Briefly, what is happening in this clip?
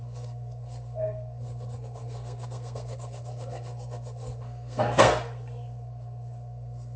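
Fingers and a cloth rubbing and scraping on a Samsung Galaxy S7 edge's metal midframe.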